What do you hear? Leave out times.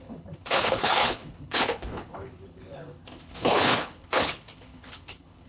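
Wall paneling cracking and tearing as it is pulled and broken off the wall by hand, in several short, sharp bursts.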